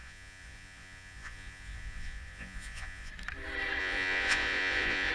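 Approaching diesel freight locomotive, its rumble slowly growing louder, then its air horn sounding about three seconds in and held steady as one long blast.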